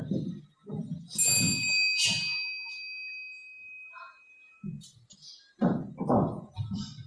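A small bell is struck twice, about a second apart, and its high, clear ring fades away over a couple of seconds. Low muffled sounds of movement come before and after it.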